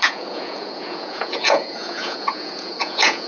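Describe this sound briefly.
A steady high-pitched insect trill runs throughout, broken by about six sharp clicks and taps.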